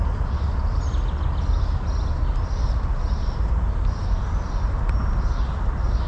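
Footsteps scuffing on brick paving at a walking pace, about two steps a second, over a steady low rumble.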